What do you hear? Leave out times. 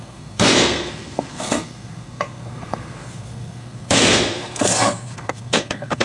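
A center punch being struck into marked hole locations on flat bar stock, enlarging the punch divots to guide a drill bit.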